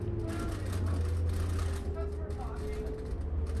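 2006 New Flyer D40LF diesel transit bus under way, heard from inside the cabin: a loud, steady low drone with a thin whine that rises slowly in pitch as the bus picks up speed.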